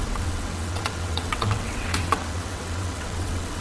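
Light, scattered clicks of computer keys being pressed, over a low steady hum.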